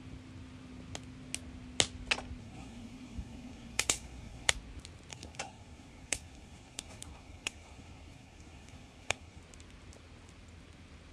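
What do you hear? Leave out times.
Split kindling burning in a small stainless-steel fire pit: irregular sharp crackles and pops.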